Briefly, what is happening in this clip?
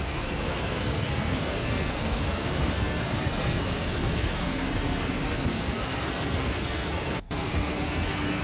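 Muddy floodwater pouring down a rocky cutting in many falls.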